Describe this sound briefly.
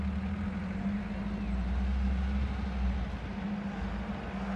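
UAZ-469 off-roader's engine running at low, steady revs.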